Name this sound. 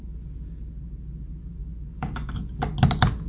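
batteries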